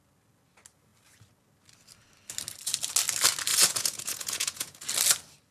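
Foil trading-card pack wrappers crinkling and tearing open in the hands, a loud stretch of about three seconds starting midway, after a few light handling clicks.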